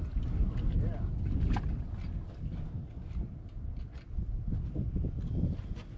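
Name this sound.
wind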